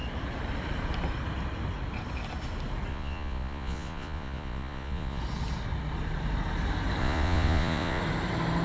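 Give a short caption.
Steady low rumble of idling diesel fire engines at a freeway crash scene.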